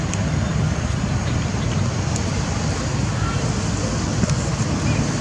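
Steady low rumble of wind buffeting the microphone outdoors, with a few faint clicks.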